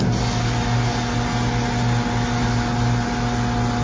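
A refrigerator's steady low electrical hum with a few faint, even tones above it, picked up in the room during a live stream. A single brief click comes just after the start.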